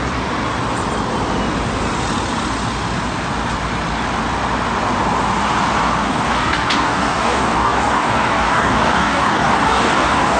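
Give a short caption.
Road traffic: a steady wash of car noise along a city street.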